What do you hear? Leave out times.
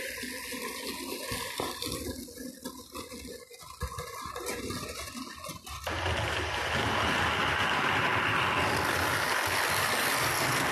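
Model railway train running past close by.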